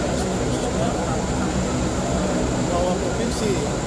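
A steady low engine rumble, with a person's speech faintly over it.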